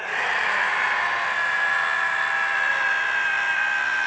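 One long, steady vocal cry held on a single high note without a break, as in a laughter-yoga breathing and voicing exercise done with the tongue stuck out.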